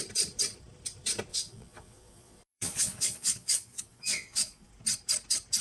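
Ratchet wrench clicking quickly, about five clicks a second, in two runs with a short break, as a 10 mm bolt holding the tail light is undone.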